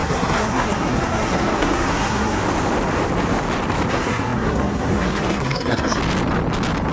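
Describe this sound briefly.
Steady rush of wind on the microphone mixed with vehicle engine and road noise while riding along a road.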